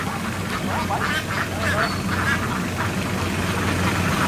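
A large flock of laying ducks quacking continuously, many calls overlapping, over a steady low hum.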